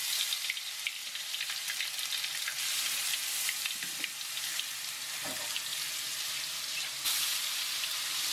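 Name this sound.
frying food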